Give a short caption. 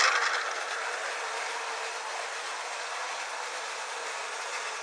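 Battery-operated Tomy Plarail toy high-speed train running on blue plastic track: its small motor whirs and its wheels rattle steadily.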